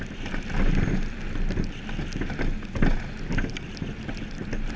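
Monotype XV iceboat runners rumbling and hissing over lake ice under sail, with frequent small clicks and knocks and a sharper knock about three seconds in.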